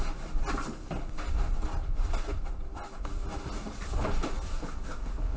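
Irregular knocks, taps and rustling of objects being handled and moved about, as when rummaging for a piece of cardboard, over a low steady room rumble.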